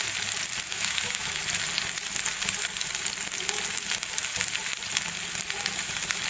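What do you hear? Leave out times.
Marinated chicken pieces sizzling and crackling steadily as they shallow-fry in a little hot oil in a non-stick pan.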